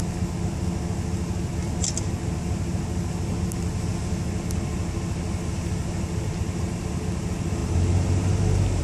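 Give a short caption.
Car engine idling steadily, a low hum with a few steady tones.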